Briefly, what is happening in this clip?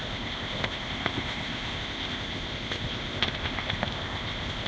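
Steady rain falling on forest foliage, a continuous hiss with scattered sharp drop taps.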